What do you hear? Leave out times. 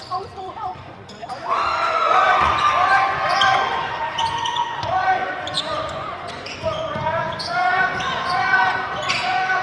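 Basketball dribbling and bouncing on a hardwood gym floor amid players' and spectators' shouting voices, echoing in a large hall.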